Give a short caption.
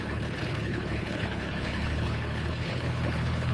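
A BVP-1 infantry fighting vehicle's UTD-20 V6 diesel runs under way, heard from on top of the hull.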